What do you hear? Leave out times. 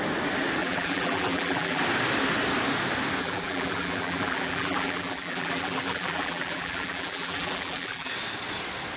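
Passenger train arriving along the platform, its noise swelling from faint to loud as the locomotive and coaches draw level.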